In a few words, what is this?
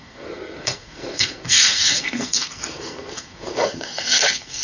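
tape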